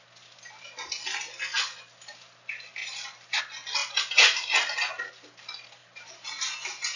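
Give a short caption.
Foil trading-card pack wrappers being handled and torn open, crinkling and crackling in irregular bursts, with sharp clicks of cards being slid and tapped together.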